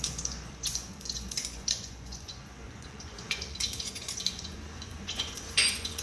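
A metal spoon scraping ghee out of a small brass bowl, with light clinks against the bowl and the steel kadhai and a louder clink near the end, over a low steady hum.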